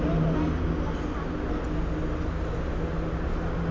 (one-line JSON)
{"title": "Kaunas, Lithuania, Liberty Avenue night", "date": "2022-07-25 23:15:00", "description": "Laisvės Alėja (literally Liberty Boulevard or Liberty Avenue) is a prominent pedestrian street in the city of Kaunas. Night time, listening through open hostel window.", "latitude": "54.90", "longitude": "23.90", "altitude": "32", "timezone": "Europe/Vilnius"}